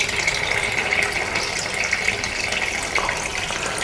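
Water running steadily out through the safety valve of a 300-litre electric water heater being drained, a faint even rush. Air let in at the hot-water outlet gives the stronger flow.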